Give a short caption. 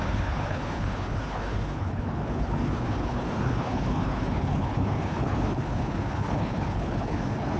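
Heavy diesel trucks, Scania and Renault lorries, running steadily as they pull slowly past one after another.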